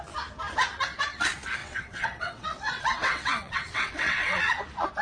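Rapid giggling laughter, a string of short high snickers several times a second.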